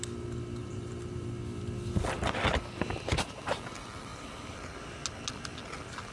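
Handling knocks and clicks as the camera is moved and a small magnet is pressed in among gravel: a cluster of sharp knocks, the two loudest about half a second apart, then a few light clicks. A steady low hum underneath stops a little over one and a half seconds in.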